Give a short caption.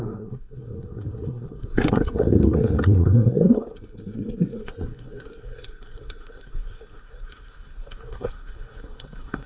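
Underwater sound of a diver swimming, recorded from the camera below the surface: a steady low water rumble with scattered sharp clicks.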